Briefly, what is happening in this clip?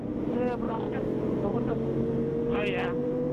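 Kawasaki ZX-25R 250 cc inline-four engine heard from the rider's seat, running at a steady cruise, its note drifting gently up and down in pitch with small throttle changes.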